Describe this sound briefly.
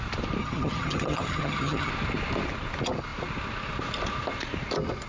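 Nails being pried out of a wooden splice joint with the nail puller of a Martinez framing hammer: scattered sharp metal clicks and knocks as the puller bites and the nails pop free. A steady rumble of wind on the microphone runs under it.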